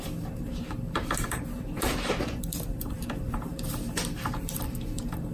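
Light, irregular clicks and taps of a small metal pocket-knife tool against a laptop's plastic base and access panel, the sharpest about two seconds in.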